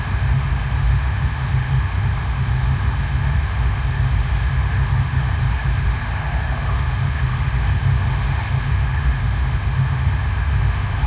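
Artificial surf wave machine: a continuous sheet of water rushing up the wave surface, heard as a steady low rumble.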